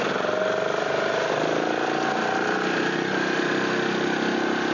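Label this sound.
outboard motor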